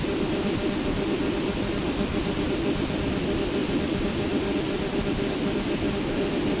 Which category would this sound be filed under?
Soundscapes > Nature